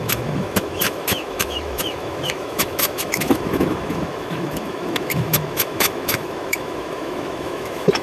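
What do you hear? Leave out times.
Stick-welding arc crackling in runs of sharp clicks as a rusty steel bar is welded onto a wheelbarrow frame.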